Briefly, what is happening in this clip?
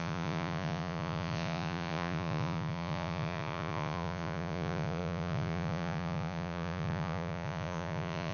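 MT-55 tracked bridge-layer tank driving past, its V-55 V12 diesel engine running loudly with a low drone that rises and falls with the throttle.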